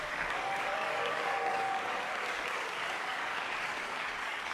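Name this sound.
audience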